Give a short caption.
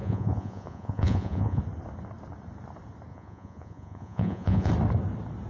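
Fireworks display.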